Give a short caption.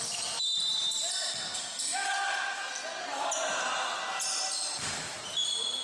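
Indoor basketball game: a basketball bouncing on the court amid steady overlapping voices of players and spectators calling out, echoing in a large gym hall.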